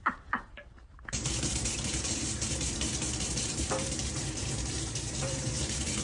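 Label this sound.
water tap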